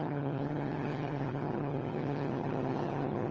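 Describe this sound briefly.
Steady low engine drone with a constant hum and a haze of running noise, unbroken throughout.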